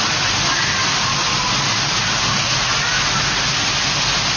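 Floor jets in a shallow pool churning the water, a steady hissing rush of spray and bubbling.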